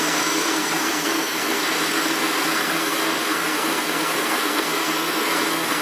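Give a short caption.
Electric blender running at speed with a jar of grated raw mango and water.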